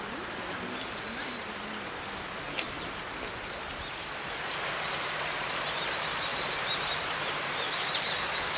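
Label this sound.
river and birds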